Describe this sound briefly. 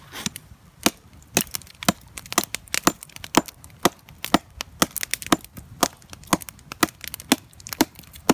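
Marbles 700DB small double-bit hatchet chopping into a dry, dead log.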